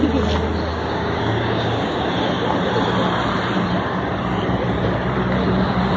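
Road traffic: a motor vehicle engine running close by with a steady low hum that shifts pitch about two seconds in, with people's voices in the background.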